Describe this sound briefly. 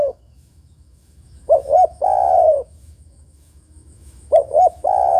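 Spotted dove cooing.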